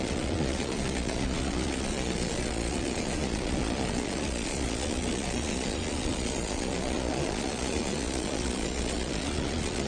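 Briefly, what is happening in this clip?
Freight train wagons rolling past at close range: a loud, steady rumble of steel wheels on the rails from covered wagons and container flatcars.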